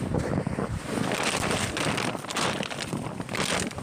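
Plastic bag liner crinkling as it is handled, in irregular rustles with louder bursts about one and a half seconds in and near the end.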